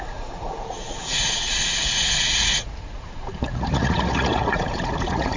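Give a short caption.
Scuba regulator breathing underwater.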